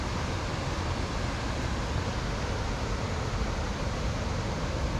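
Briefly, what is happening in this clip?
Steady rushing roar of a large waterfall in heavy flow after days of rain.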